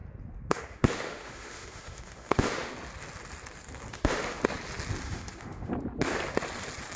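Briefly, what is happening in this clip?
A Titus firework battery (28 shots in 30 mm tubes) firing.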